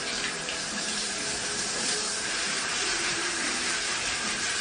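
Water running steadily from a tap or shower into a tiled bathtub.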